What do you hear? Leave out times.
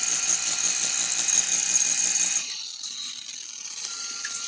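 Donnerberg NM090 shiatsu massager.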